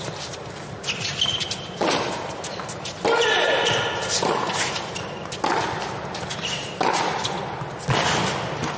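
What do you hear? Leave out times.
Tennis rally.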